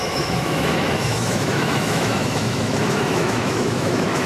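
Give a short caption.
Japanese railway level-crossing bell ringing in a fast, repeating two-tone ding.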